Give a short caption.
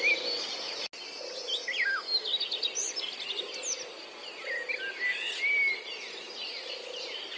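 Many birds chirping and twittering, short calls overlapping throughout, over a steady high insect trill.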